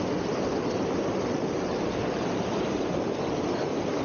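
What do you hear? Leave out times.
Rushing mountain stream tumbling over boulders in white-water rapids.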